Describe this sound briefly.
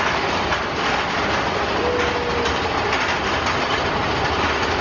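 Big Thunder Mountain Railroad mine-train roller coaster running on its track, with a steady rattle and clatter from the train.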